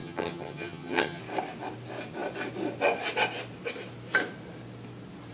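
A toddler's hand and a spoon scraping and stirring dry rice grains around a small nonstick saucepan: irregular light scrapes and clicks that die away about four and a half seconds in.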